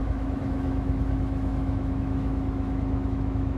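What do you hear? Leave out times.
A boat's engine running at a steady speed, a deep rumble with an unchanging hum, while wind buffets the microphone.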